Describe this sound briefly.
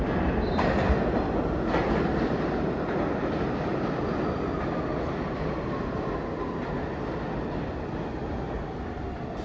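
R62 subway train on the 3 line pulling into the station on the express track and braking to a stop. Its wheels rumble and squeal on the rails, and a whine falls steadily in pitch as the train slows.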